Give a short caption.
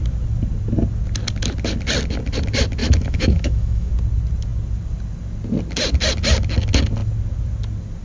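Cordless impact driver running screws into the mounting plate of an RV stabilizer switch, in three groups of short bursts of rapid hammering.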